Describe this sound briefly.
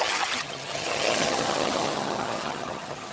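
Small sea waves washing in over a pebble beach, the surf rising and ebbing in slow swells.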